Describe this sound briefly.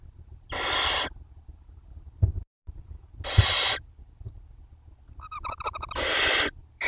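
Barn owls in a nest box giving harsh, breathy hissing screeches, about a dozen short bursts irregularly spaced, with low knocks under some of them.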